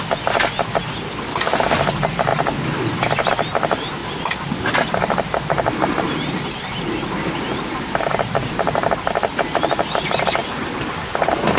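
African wild dogs twittering: faint bursts of rapid, high chittering mixed with short bird-like chirps, coming several times. A single sharp click about four seconds in.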